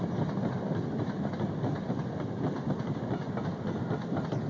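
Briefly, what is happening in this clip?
Freight train of tank wagons rolling past: a steady rumble of wheels on rails, with occasional clicks as the wheels cross rail joints.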